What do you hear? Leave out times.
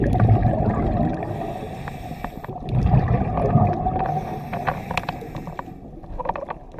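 Scuba diver breathing through a regulator underwater.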